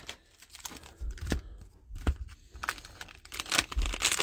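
Foil wrappers of Panini Mosaic football card packs being torn open and crinkled by hand: scattered rustles and snaps with short quiet gaps, growing louder near the end.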